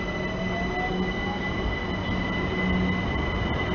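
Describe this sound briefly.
Electric multiple-unit passenger train gathering speed through the station, its traction motors whining and rising steadily in pitch. A steady high tone runs over the motor sound, and the train grows slowly louder.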